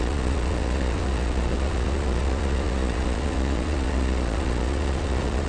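Steady electrical hum and hiss with no other sound: mains hum and background noise of the recording.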